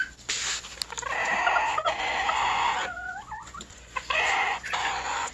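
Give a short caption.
Serama bantam chickens clucking on and off, in short calls.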